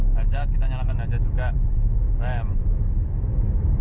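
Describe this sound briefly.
Steady low engine and road rumble inside the cabin of a 2014 Suzuki Karimun Wagon R cruising at highway speed. A person's voice comes and goes over it.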